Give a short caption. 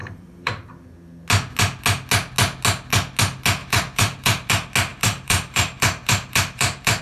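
Workshop tool noise on an ATV steering knuckle and ball joint.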